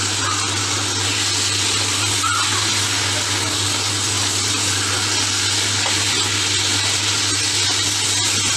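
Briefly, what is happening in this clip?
Minced beef sizzling steadily in a hot frying pan, stirred with a wooden spoon, over a steady low hum.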